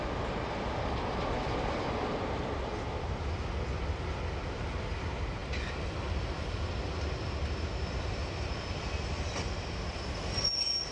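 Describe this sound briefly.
A British Rail Class 47 diesel locomotive hauling a long train of open box wagons through a curved station: a low engine drone and wagon rumble, with high wheel squeal on the curve, growing louder as the train passes.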